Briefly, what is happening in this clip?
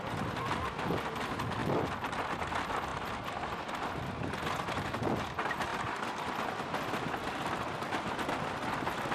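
Wooden roller coaster train running at speed over its wooden track, the wheels rattling and clattering continuously over the rails.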